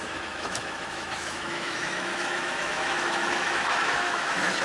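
SsangYong diesel SUV engine running, heard faintly from inside the cabin and slowly getting a little louder over the few seconds.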